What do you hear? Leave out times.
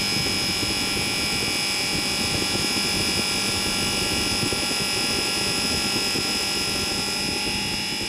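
LG system air conditioner's outdoor unit running, its scroll compressor and condenser fan making a steady whirring drone with a high whine.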